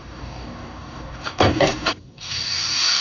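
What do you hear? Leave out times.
Kitchen knife cutting a napa cabbage on a wooden cutting board.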